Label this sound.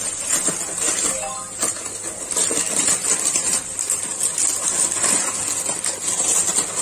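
plastic wrapper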